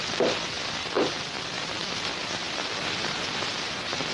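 Steady hiss, with two short, sharp sounds about three-quarters of a second apart near the start.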